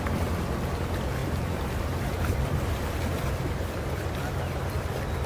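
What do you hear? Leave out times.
Small outboard motorboat running past on the river: a steady low motor drone under a constant watery hiss.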